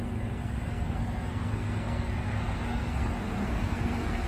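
Steady road traffic noise from passing cars, with a faint steady hum under it and one short sharp sound at the very end.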